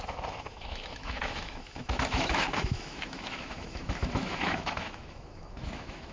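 Mountain bike ridden down a dirt trail: tyres crunching and skidding on loose dirt and rock, with clattering knocks from the bike. It is loudest as it goes by, two to two and a half seconds in, and again briefly around four and a half seconds in.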